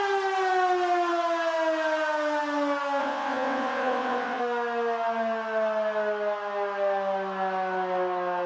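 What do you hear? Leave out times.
Electric motor-driven mechanical siren winding down after being switched off: one long wail that falls slowly and smoothly in pitch from high to low.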